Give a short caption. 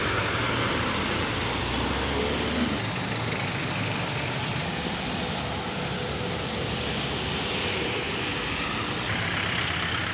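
Congested city street traffic: buses, a minibus and cars idling and creeping past with a steady engine rumble.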